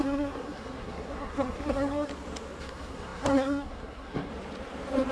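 Honey bees buzzing around an opened hive, a steady hum with single bees passing close by, their buzz bending up and down in pitch, the loudest about three and a half seconds in. The colony is stirred up by the inspection.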